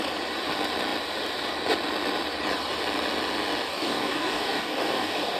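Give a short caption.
AM radio receiver static: a steady hiss and buzz from a frequency with no clear station.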